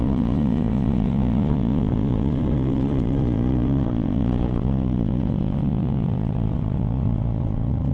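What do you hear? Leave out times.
Motolux MTX 125 motorcycle's 125cc engine running steadily while riding, heard from the rider's position.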